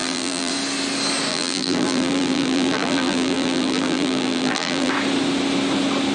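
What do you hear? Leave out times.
Table saw running with a steady hum, its blade ripping boards lengthwise. The cutting noise swells and drops away in long stretches as each board is fed through and cleared.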